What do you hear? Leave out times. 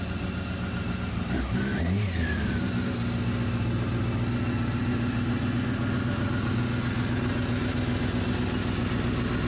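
Honda CBR600F (PC35) inline-four through an Akrapovic aftermarket exhaust, idling steadily and evenly, a sign of a healthy idle. It is blipped with short throttle revs.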